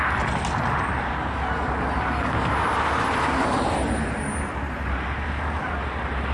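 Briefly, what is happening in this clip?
Road traffic: cars pass one after another, each a swish of tyre noise that rises and fades. Under them runs the steady low rumble of a semi-truck's diesel engine as it crawls along pulling two trailers.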